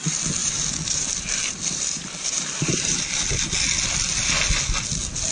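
Garden-hose spray nozzle jetting water onto a mountain bike, a steady hiss of spray with low buffeting on the microphone.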